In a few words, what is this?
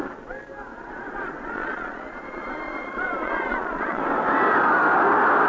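crowd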